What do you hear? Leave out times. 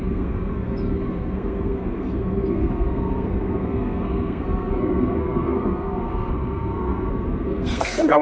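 A steady mechanical drone: a low rumble with an unbroken hum at a few fixed pitches.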